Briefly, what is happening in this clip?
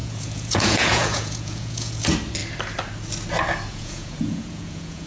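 A cardboard ice cream tub being opened.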